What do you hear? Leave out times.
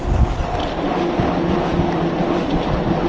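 Wind rushing over the microphone of a camera on a moving bicycle, a steady rumbling noise.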